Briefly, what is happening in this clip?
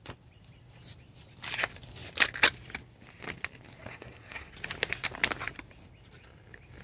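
Paper seed packet being handled and opened, rustling and crinkling in several short bursts of small crackles.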